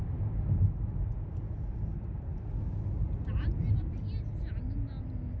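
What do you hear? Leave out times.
Low, steady road and engine rumble inside a moving car's cabin.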